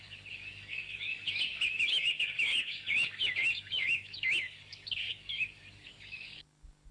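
Songbirds chirping in a busy, continuous run of short repeated notes, thickest in the middle, over a steady low hum; everything cuts out for about half a second near the end.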